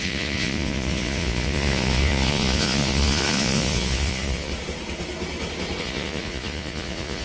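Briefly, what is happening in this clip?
Bajaj Pulsar 180's single-cylinder four-stroke engine starting.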